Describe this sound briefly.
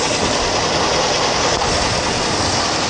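Ford F-250 pickup's engine idling steadily, heard close up at the open hood.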